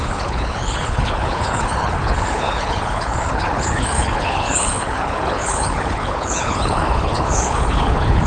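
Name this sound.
birds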